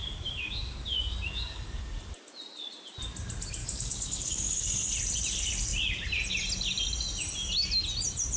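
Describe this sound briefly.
Songbirds singing and chirping, many short overlapping calls and whistles without a break, over a faint low rumble.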